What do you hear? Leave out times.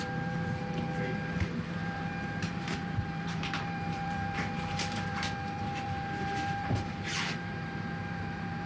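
Steady ventilation hum inside an airliner cabin, with a constant whine over it, broken by scattered sharp clicks and light knocks.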